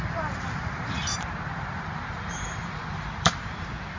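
A single sharp snap of a toy blaster shot about three and a half seconds in, over a steady low rumble of wind on the microphone.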